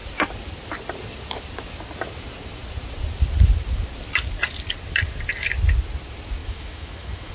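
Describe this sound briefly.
Gloved hands seasoning raw ribs on a wooden cutting board.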